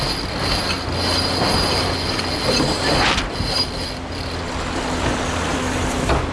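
Wind and water rushing past a racing sailboat under way during a gybe, with a steady high-pitched squeal that drops away about three seconds in and a couple of sharp knocks near the end.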